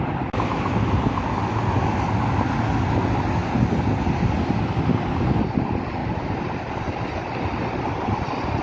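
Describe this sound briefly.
Steady road traffic on a multi-lane highway: a continuous wash of car, bus and motorcycle engines and tyres passing.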